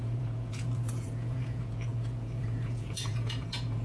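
A metal fork clinking and scraping against a dinner plate: a few light clicks, then a cluster of sharper clinks about three seconds in. A steady low hum runs underneath.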